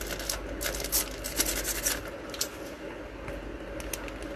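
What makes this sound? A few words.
plastic bag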